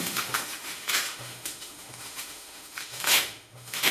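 Hands rustling and smoothing a nylon-covered playpen mattress as it is folded around the collapsed playpen: a run of scraping, swishing fabric sounds with two louder swishes near the end.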